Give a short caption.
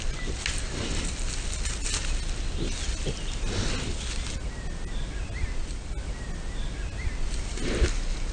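Wild boar sow and her striped piglets foraging in dry grass and leaf litter: irregular rustling and snuffling, with a few faint low sounds from the animals.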